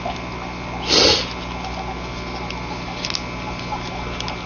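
Plastic parts of a Masters of the Universe Revelation Faker action figure being handled as its armor piece is fitted. There is a short scrape about half a second in, two small sharp clicks a couple of seconds later, and faint light tapping of plastic against fingers.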